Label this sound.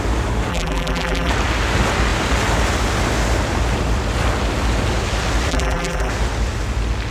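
waves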